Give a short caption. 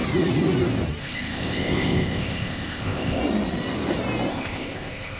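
Jeep Wrangler's engine revving up and down repeatedly as it crawls up a steep, rocky hill in low gear.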